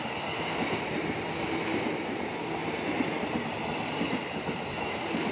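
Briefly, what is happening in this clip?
A JR 203 series electric commuter train passing close by, its wheels running on the rails.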